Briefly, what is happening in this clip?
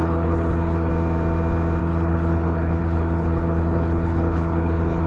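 Boat motor running steadily under way, an even engine drone with many overtones.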